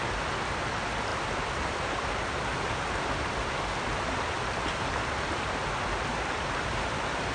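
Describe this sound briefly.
Shallow, rocky creek running over and around stones: a steady, unbroken wash of flowing water.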